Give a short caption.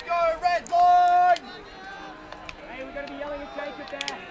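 Players' voices on the field.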